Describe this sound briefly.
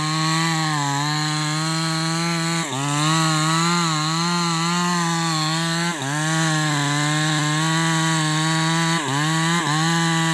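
Two-stroke Maestro 6500L chainsaw cutting through a thick, hard acacia trunk, running at high revs throughout. Its pitch dips and recovers many times as the chain bites and bogs in the hardwood.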